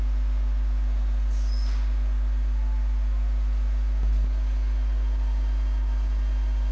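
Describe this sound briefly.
Large CNC grinding machine standing under power with its motors running.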